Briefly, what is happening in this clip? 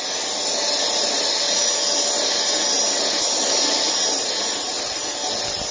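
A 450 W electric hand mixer running steadily.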